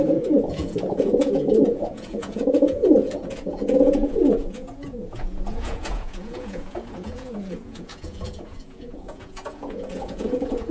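Racing pigeons cooing, several birds overlapping with low, rolling coos.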